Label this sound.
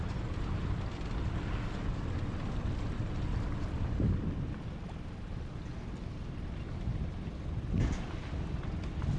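boat motor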